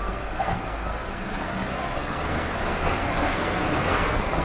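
Loaded truck's diesel engine running steadily as the truck climbs a mountain road, heard from inside the cab with road noise.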